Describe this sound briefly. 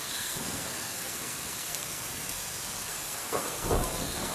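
Thunderstorm.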